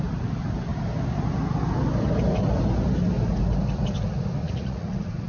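Steady low rumble of a motor vehicle engine running, with a few faint high ticks about four to five seconds in.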